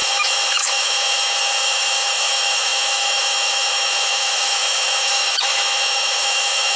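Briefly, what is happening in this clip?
A micrometer clicks a few times as it is handled and closed on a lapped steel roll.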